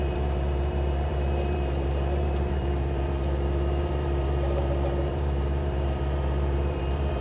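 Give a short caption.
Gehl 4625SX skid steer and its hydraulic brush cutter running steadily.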